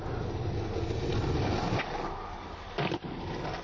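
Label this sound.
skateboard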